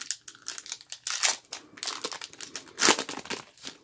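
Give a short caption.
Foil wrapper of a trading-card pack crinkling and tearing as it is opened by hand, in a run of irregular crackles.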